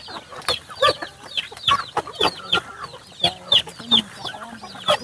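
A flock of black-meat chickens feeding, giving short, faint clucks and calls at a scattered pace of about two a second.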